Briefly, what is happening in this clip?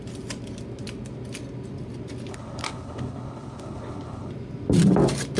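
Aluminium foil crinkling in small, scattered crackles as it is scrunched and pressed onto a glass jar.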